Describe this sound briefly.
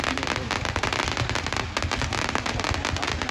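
A 600-shot 500-gram consumer fireworks cake firing rapidly.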